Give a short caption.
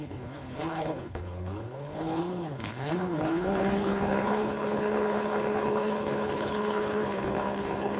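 A rock bouncer's race engine revving hard, its pitch rising and falling over and over as the throttle is worked.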